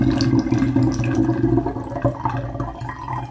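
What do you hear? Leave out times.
Water kefir being poured from a jar through a fine-slotted strainer lid into a plastic funnel and glass bottle: a splashing, trickling stream that builds up.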